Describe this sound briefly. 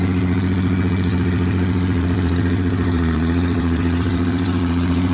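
Hy-Dynamic Dynahoe backhoe-loader's engine running steadily as the machine drives.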